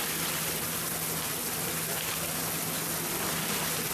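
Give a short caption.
Steady, even hiss of water, like rain on a surface, with a steady low hum underneath.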